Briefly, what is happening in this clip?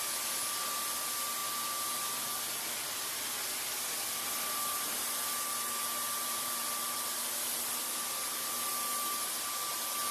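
Handheld electrostatic sprayer running steadily, its nozzle giving a constant hiss of disinfectant mist over a thin, high motor whine.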